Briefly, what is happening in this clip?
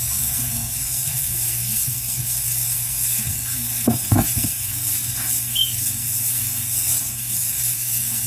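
Hands squeezing and stirring stiff flour-and-cornmeal dough in a stainless steel bowl, over a steady hiss and low hum.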